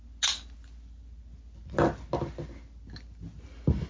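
Desk handling sounds of a fountain pen and a paper card: a short scrape about half a second in, a click about two seconds in followed by a few light taps, and a knock near the end.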